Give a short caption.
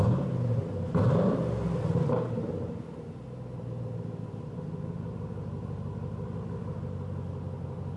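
Chevy Trailblazer SS's LS2 V8 idling through a straight-piped exhaust with the muffler replaced by a 3" pipe.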